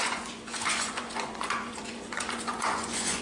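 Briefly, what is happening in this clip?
Plastic dog puzzle toy clacking and rattling irregularly as two bull terriers nose and paw at its sliding covers and lift-out bone pieces.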